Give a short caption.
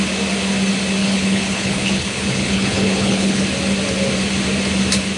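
Steady electrical hum with hiss from a National four-head VHS VCR playing back a tape, together with the TV it feeds.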